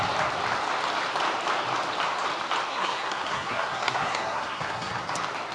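Audience applauding: a steady patter of many hands clapping that tapers off slightly near the end.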